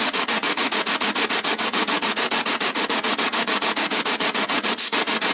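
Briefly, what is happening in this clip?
Ghost-hunting spirit box sweeping through radio frequencies, played through a small JBL portable speaker: loud static chopped into a rapid, even pulsing.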